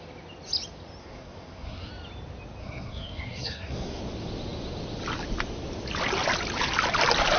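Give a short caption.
Shallow river water splashing and trickling around wading grizzly bears.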